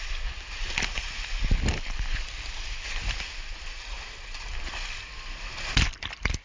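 Water rushing down an open fibreglass water slide as a rider slides down it, with several knocks as the rider and camera bump the slide walls. Near the end comes a splash into the pool, and then the sound drops off sharply.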